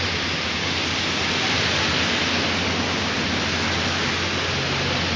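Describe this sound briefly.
An SUV driving past on a slush-covered street, its tyres hissing through the wet snow.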